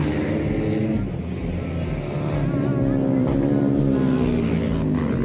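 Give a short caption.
Racing motorcycles revving hard as they come round the circuit, engine pitch rising and falling several times as riders accelerate and pass.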